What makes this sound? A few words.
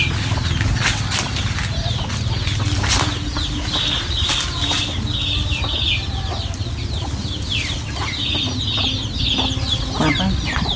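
bird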